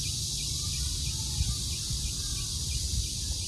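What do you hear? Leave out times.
Outdoor ambience: a steady high insect chorus over a low rumble.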